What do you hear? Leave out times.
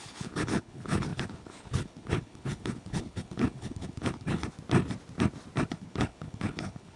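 Ballpoint pen writing Japanese characters on paper, close-miked: a quick, irregular run of short scratching strokes and small taps, with brief pauses between words.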